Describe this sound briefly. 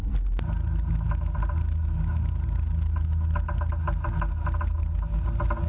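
Small steam locomotive running, a loud, steady low rumble with a held hum over it.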